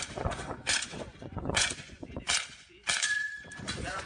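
Handgun shots, five fired a little under a second apart, each with a short echo trailing after it.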